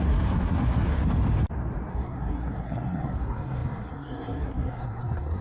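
Street traffic with a car driving past, cutting off sharply about one and a half seconds in to small birds chirping, with short high calls and a brief whistle, over a faint background hum.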